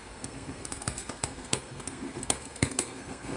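Pen writing on paper: a run of faint, irregular scratches and taps as words are written out.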